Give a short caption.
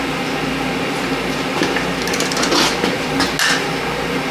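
Torque wrench ratcheting in short bursts of clicks, with scattered metal clinks, as the rear main seal cap bolts are tightened to 30 lb-ft, alternating side to side.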